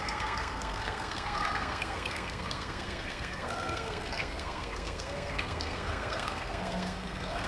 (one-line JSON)
{"title": "Stolbergallee, Paderborn, Deutschland - Über Wasser am Rothebach", "date": "2020-07-12 18:00:00", "description": "where\nyou are not supposed\nto go\nbut unter\nthe most beautiful play of\nwater and light\na bridge\nbetween\npleasure and pleasure\neven the dogs\nwon't notice you", "latitude": "51.73", "longitude": "8.75", "altitude": "108", "timezone": "Europe/Berlin"}